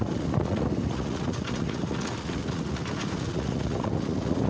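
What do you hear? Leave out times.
Motorcycle engine running steadily while riding along, with wind buffeting the microphone.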